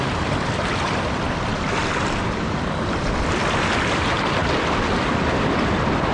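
Small waves washing and swirling over a reef rock ledge, with wind on the microphone. It is steady noise that swells a little around the middle.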